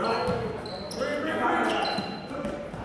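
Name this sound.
volleyball game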